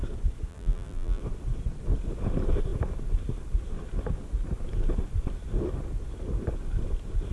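Mountain bike rolling down a rocky dirt trail: tyres on stones and the bike rattling, with many small knocks over a steady low rumble of wind on the camera microphone.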